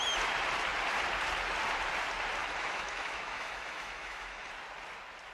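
Audience applauding, with one brief wavering high whistle near the start. The applause fades out steadily.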